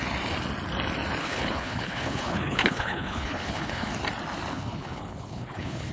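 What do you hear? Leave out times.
Floodwater rushing down a cleared street storm drain, with whirlpool swirls forming over the grate.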